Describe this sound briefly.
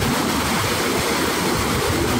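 Water rushing steadily over rocks in a stream.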